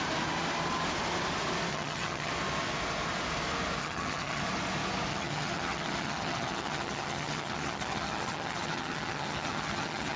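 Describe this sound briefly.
Heavy diesel trucks and motorcycles passing on a rain-wet road: a steady drone of engines mixed with the hiss of tyres on wet asphalt.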